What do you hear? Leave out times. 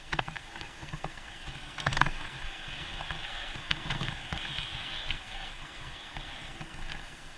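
Muffled wind and road noise heard through a bicycle-mounted GoPro while riding.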